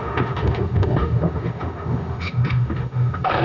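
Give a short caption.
Handling noises from working on an engine valve cover: scattered small knocks and clinks.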